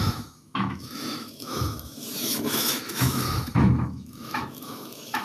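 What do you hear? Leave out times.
Snap-off utility knife blade cutting through a sheet of 5 mm XPS foam: a string of scratchy, squeaky cutting strokes that stop and start with short pauses between them.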